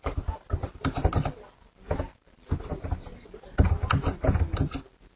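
Computer keyboard typing in short bursts of quick keystrokes, with brief pauses between the bursts.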